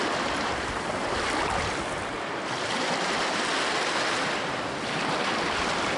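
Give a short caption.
Ocean surf breaking on a rocky shore.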